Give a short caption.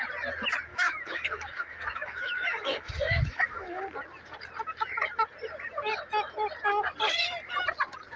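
A large flock of chickens calling all at once, a dense, continuous chatter of many overlapping hen calls.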